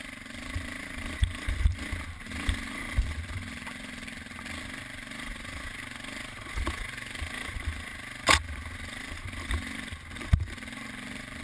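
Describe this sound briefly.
Dirt bike engine running as the bike is ridden up a rough singletrack, its pitch rising and falling with the throttle. Frequent short thumps and knocks come through as the bike bounces over roots and ruts.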